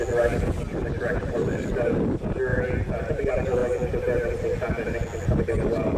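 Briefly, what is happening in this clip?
Indistinct voices talking in the background, too unclear to make out, over a steady low noise.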